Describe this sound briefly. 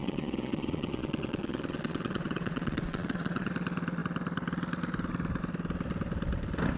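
Saito FG-21 single-cylinder four-stroke petrol engine of a model Cub, run without a muffler, running loud and open-exhausted at high throttle.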